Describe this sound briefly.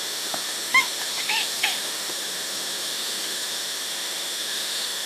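Kittens play-fighting.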